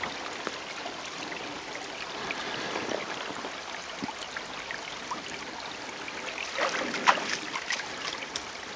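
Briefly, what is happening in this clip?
Small forest stream trickling steadily.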